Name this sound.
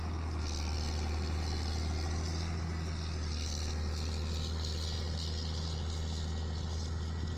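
sprayer engine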